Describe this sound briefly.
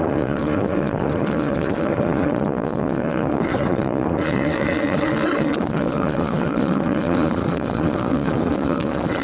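Wind rushing over a bike-mounted Garmin VIRB action camera's microphone at about 20 mph, with the steady hum of road tyres on asphalt. Frequent short clicks and rattles run through it.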